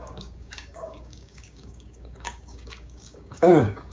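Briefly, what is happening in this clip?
Close-up mouth sounds of a person chewing a mouthful of food, with many small wet clicks and lip smacks.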